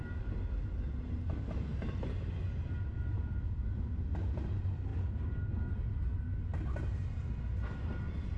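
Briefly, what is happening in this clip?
Double-stack intermodal freight cars rolling past: steel wheels on rail give a steady low rumble with repeated clacks, and a faint high ringing over it.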